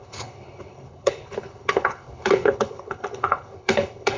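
Thick blended sweet potato being poured and scraped out of a plastic blender jug into a pot: a run of irregular plops and knocks starting a little over a second in.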